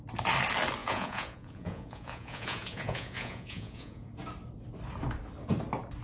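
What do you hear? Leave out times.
Child-resistant plastic cap on a large Drano clog-remover bottle being twisted and forced by hand.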